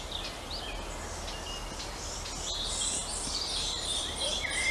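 Songbirds singing in a woodland, with quick chirps and trills that get busier about three seconds in.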